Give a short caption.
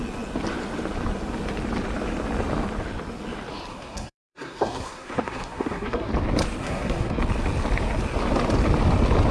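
Mountain bike descending a trail at speed: wind rushing over the camera microphone, with tyres rolling and the bike rattling over the ground.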